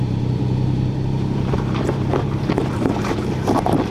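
Toyota Tacoma V6 engine running under load on a rock climb, a steady drone, with the tyres spinning and crunching on loose rock and gravel from about two seconds in.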